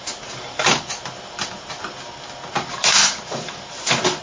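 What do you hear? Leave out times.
Plastic clips of an ASUS K53S laptop's palmrest top case snapping and clicking loose as it is pried off the base by hand. There are about a dozen sharp clicks at irregular intervals.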